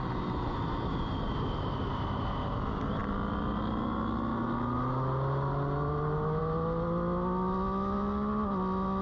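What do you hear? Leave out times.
Sport motorcycle engine heard onboard at track speed: its pitch falls.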